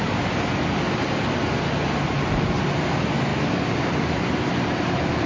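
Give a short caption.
Large standby generator set's engine running steadily: a loud, even drone with a faint steady hum.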